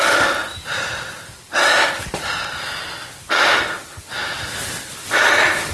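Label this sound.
breathing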